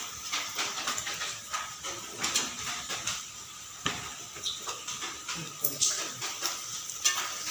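Kitchen pot and dishes being handled: scattered light clinks and knocks, with one sharper knock about four seconds in.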